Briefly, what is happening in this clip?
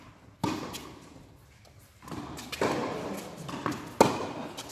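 Tennis rally on an indoor court: a series of sharp ball strikes off rackets and bounces on the court, each echoing in a large hall, with short quiet gaps between points.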